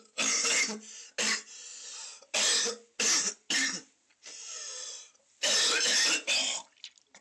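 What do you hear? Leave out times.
A person retching and vomiting into a toilet bowl after drinking a liter of tea. Loud heaves come in a series of short bursts.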